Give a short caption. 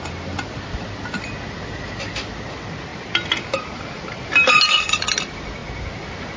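Light clinking and clattering of hard camp tableware and cookware being handled, in several short bursts, over the steady murmur of a stream.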